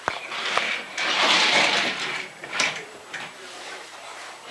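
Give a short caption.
Scraping and sliding on a hardwood floor with scattered light clicks, from a small child moving about on the floor and handling small toy cars. There are two longer stretches of scraping.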